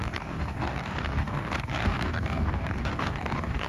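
Wind buffeting the microphone: a continuous rough rumble, heaviest in the low end, swelling unevenly.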